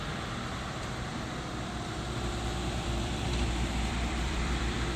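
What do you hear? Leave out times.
Diesel engine of a heavy Mitsubishi Fuso container truck pulling up a hill grade, a steady low rumble with slowly shifting pitch that grows louder as it nears.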